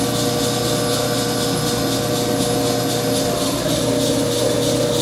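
A Ransome 200P welding positioner's electric power-rotation drive runs steadily as the table turns slowly. It gives an even motor and gear hum with a constant whine.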